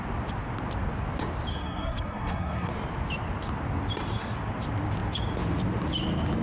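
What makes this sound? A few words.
tennis ball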